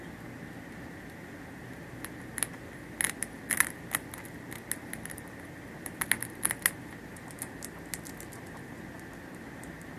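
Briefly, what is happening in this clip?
Pet mouse nibbling a crunchy puffed treat.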